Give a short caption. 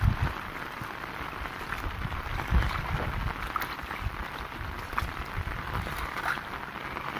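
Steady rain falling on a flooded grassy field: an even hiss, with scattered drops ticking close by.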